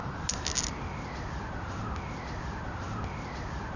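A penny dropping onto tarmac about half a second in: one sharp, high ringing strike followed by a few quick bounces, then faint steady outdoor background noise.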